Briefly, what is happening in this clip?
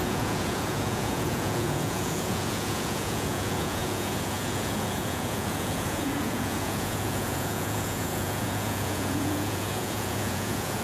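Steady high-pressure hiss of a water jet cutting machine at work, over a steady low hum of machinery.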